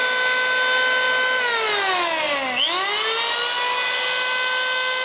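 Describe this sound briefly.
J.C.K. (J.C. Kawasaki) 8210 electric hand planer's motor and cutter drum running without load, a steady high whine.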